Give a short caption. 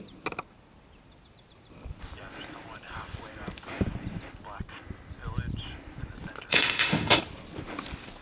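Paintball markers firing close by in short groups.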